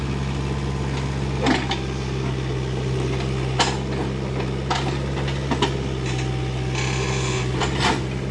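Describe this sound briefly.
Kubota mini excavator's diesel engine running steadily, with scattered sharp cracks and knocks of trees and branches being broken and pushed over, and a couple of brief hissing rustles.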